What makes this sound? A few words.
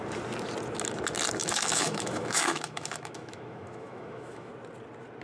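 foil wrapper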